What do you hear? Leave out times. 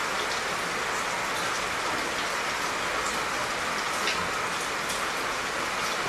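Steady, gentle rain falling: an even hiss with fine scattered drop ticks.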